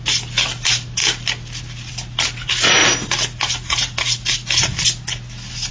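Tarot cards being shuffled and handled: a quiet string of quick soft card clicks and flicks, with a brief rustling stretch about two and a half seconds in.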